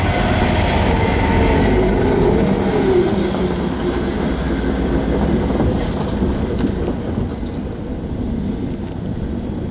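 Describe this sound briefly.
Ford F-150 pickup engine revving in repeated surges, its pitch rising and falling as the truck is drifted on snow over ice.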